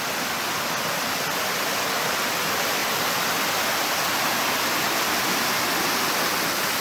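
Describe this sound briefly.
Rushing white water of the lower Montreal Falls cascading over rock ledges.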